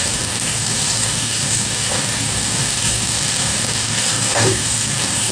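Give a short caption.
Soy-ginger sauce bubbling at a rolling boil in a frying pan: a steady sizzling hiss. A few sharp knocks cut through it.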